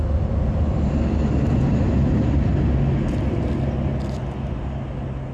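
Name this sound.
vehicle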